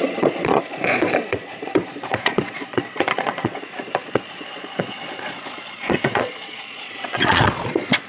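Plastic TrackMaster toy trains and track clicking and knocking as they are handled, with scattered taps. Near the end comes a loud burst of handling noise as the phone is moved.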